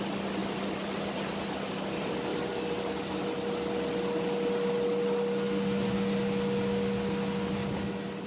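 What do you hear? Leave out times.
Steady, loud machinery noise of a ship's engine room.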